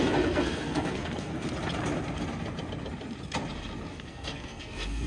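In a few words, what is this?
bulldozer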